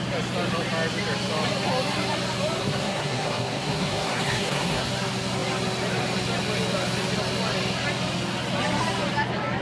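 Fire trucks' engines running with a steady low drone, under the unintelligible chatter of a crowd of onlookers.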